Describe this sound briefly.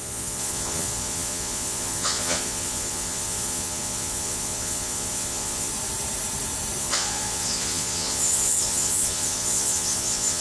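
Piezoelectric ultrasonic irrigation tip running in a resin block's root canal, used to loosen and flush out a broken file fragment.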